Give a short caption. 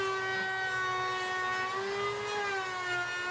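Power tool motor whining steadily through woodworking on a curved wooden staff.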